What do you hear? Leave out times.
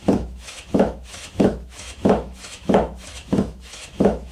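Soba-kiri knife cutting folded buckwheat noodle dough on a wooden board against a komaita guide board.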